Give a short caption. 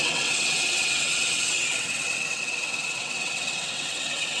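Bandsaw with a metal-cutting blade cutting a metal drawer slide to length.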